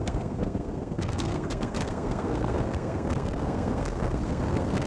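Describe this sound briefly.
Wind buffeting the microphone of a camera on a moving motorcycle, with the bike's engine running underneath in a steady rush of noise.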